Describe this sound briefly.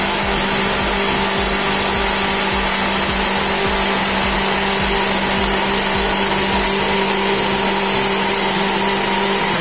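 Electric countertop blender motor running steadily with a constant hum, blending strawberries, blueberries, yogurt and honey into a paste.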